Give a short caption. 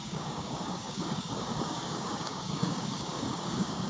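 Coastal ambience in choppy weather: steady rushing wind and sea noise over a continuous low rumble.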